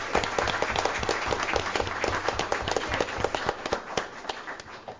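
Audience applauding: dense clapping from many hands that thins out and fades away near the end.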